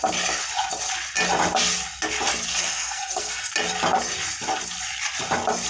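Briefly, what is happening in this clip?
Spatula stirring dry-roasted whole spices and dals in a nonstick pan, mixing in asafoetida powder.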